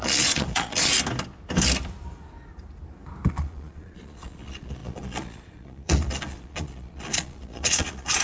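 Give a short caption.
Irregular clicks, knocks and light scrapes of tools and parts being handled inside a truck cab.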